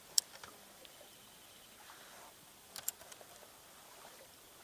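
A few sharp clicks and taps over a quiet outdoor background: one about half a second in, two close together about three seconds in, and another near the end. They come from fishing gear being handled in a canoe.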